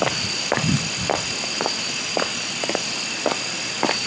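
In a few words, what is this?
footsteps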